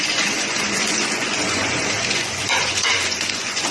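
Chopped onion sizzling as it goes into hot oil in a steel pan and is stirred, an even frying hiss. Two sharp knocks against the pan come about three seconds in, the second louder.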